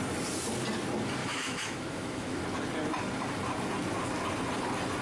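Steady loud background noise of a commercial kitchen, with pans on a lit gas range and brief hissing about half a second in and again just under two seconds in.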